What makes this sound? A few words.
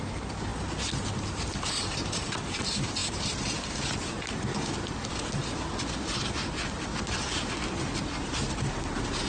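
yarn handling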